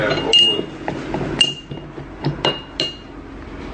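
Sharp glass clinks, about five in all, each with a brief ring, as lemon wedges are dropped into a drinking glass and knock against it and the metal straw standing in it.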